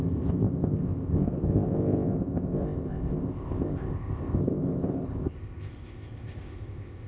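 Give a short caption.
Outdoor ambience that changes with each cut.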